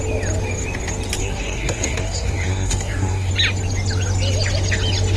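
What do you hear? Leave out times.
Dawn chorus: many birds calling and chirping over a steady high insect trill, with a steady low hum underneath.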